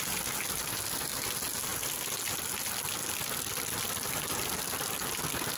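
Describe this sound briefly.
Steady summer rain falling on a wet concrete yard: a continuous hiss of rain with the patter of drops.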